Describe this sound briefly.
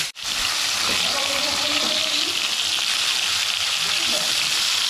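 Masala-coated fish pieces frying in hot oil in a steel kadai, a steady loud sizzle throughout.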